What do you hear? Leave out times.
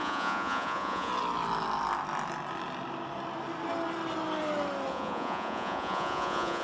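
Endurance race cars passing by on the track one after another, each engine note dropping in pitch as the car goes past, several passes in a row.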